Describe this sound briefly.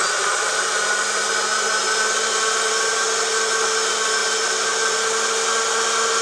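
Countertop blender running, puréeing softened chiles, tomato, garlic and broth into a smooth salsa.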